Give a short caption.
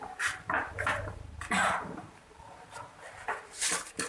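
Stiff paper pattern pieces rustling as they are handled and trimmed with tailor's shears, in short, irregular rustles and snips.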